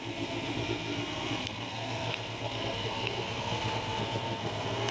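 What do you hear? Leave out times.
1971 Fiat 125p 1500's four-cylinder engine idling steadily.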